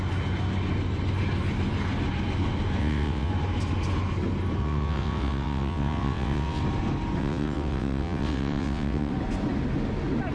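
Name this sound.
freight train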